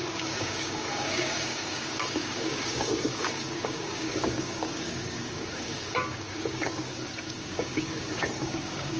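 Chunks of beef frying and sizzling in hot oil in a metal pot as a ladle stirs them, with the ladle scraping and clicking against the pot now and then; the loudest knock comes about five and a half seconds in. The meat is being seared until it turns from pink to white.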